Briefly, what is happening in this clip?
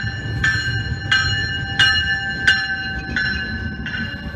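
MBTA commuter rail train pulling into the platform.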